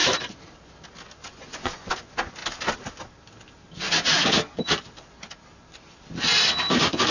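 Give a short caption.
Cordless power driver running screws into a drywall patch on the ceiling, in short runs.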